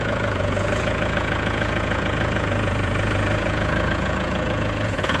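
Automatic chain link fence machine running with a steady mechanical hum and a steady mid-pitched tone, and a few light clicks about four and a half seconds in.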